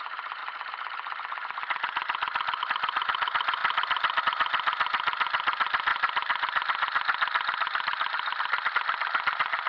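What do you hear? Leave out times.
Homemade twin-cylinder Stirling engine running, its crank linkage and flywheel giving a rapid, even clatter of knocks.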